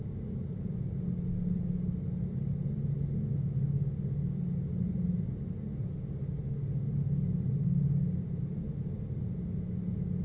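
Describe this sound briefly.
Quick tapping on a laptop keyboard.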